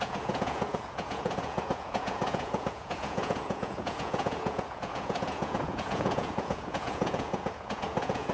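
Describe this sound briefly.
EMD WDP4D diesel locomotive humming as it approaches.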